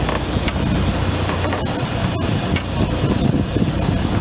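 Sportfishing boat's engine running steadily in gear at low speed, a constant low hum with wind and water noise over it.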